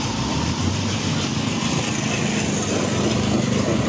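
Small motorcycle engine of a tricycle (motorcycle with sidecar) running as it draws near and passes, growing gradually louder.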